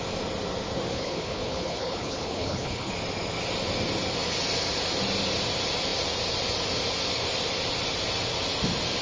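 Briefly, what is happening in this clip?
Hydraulic scissor lift table lowering.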